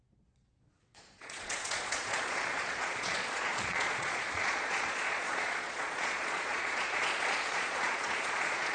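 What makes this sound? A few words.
applause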